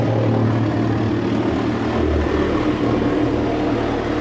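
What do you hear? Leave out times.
Scattered knocks and scrapes of a heavy old wooden door being shifted and handled.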